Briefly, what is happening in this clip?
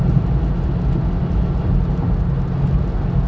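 Steady low road and engine rumble heard from inside a car cabin cruising on the highway at about 80 mph.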